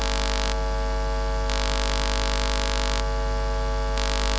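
Steady electrical mains hum with faint static hiss from the audio system, the hiss shifting in level every second or two.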